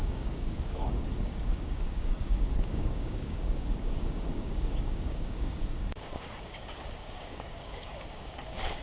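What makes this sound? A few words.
wind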